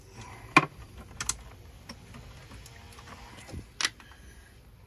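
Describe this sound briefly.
Scattered sharp metallic clicks and taps of a 9/16-inch wrench tightening a nut on a battery terminal post.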